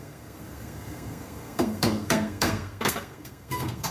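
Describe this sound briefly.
Sharp metal taps of a hammer on a wheel rim mounted on a wheel-balancing machine, the work of fitting balance weights.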